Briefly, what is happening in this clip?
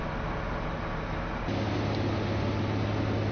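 Case IH combine's diesel engine running with a steady hum as the combine drives past.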